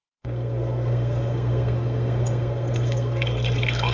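A moment of silence, then a steady low hum; from about three seconds in, hot coffee starts trickling from a stainless 12-volt kettle into a ceramic mug.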